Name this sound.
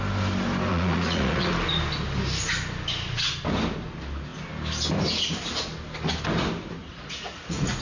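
vehicle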